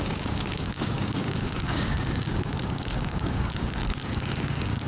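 Wood fire of split sticks and dry twigs crackling and popping as it burns against a tree stump, with irregular sharp snaps and a louder pop about four seconds in. A steady low rumble runs underneath.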